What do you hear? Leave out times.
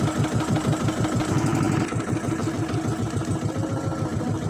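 Small fishing boat's engine running with an even, rapid putter.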